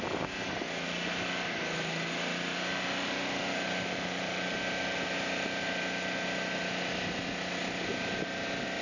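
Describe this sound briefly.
Open safari vehicle's engine revving hard as it tries to drive out of deep mud, its wheels failing to get grip.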